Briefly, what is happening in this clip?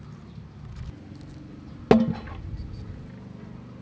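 Kitchen knife cutting cauliflower florets from the head on a wooden chopping board: scattered sharp knocks and clinks of the blade against the board and metal dishes, about eight in all.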